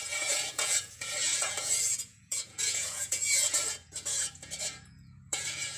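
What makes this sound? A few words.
sizzling and stirring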